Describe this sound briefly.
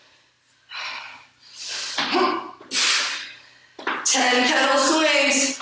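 A woman breathing hard while exercising.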